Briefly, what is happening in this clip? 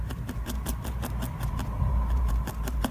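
Barbed felting needle stabbing rapidly into wool on a felt backing.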